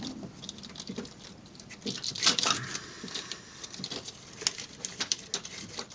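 Spark plug wires and their plastic wire loom rustling and clicking as hands push the wires under the loom, irregular light clicks with a louder knock about two seconds in.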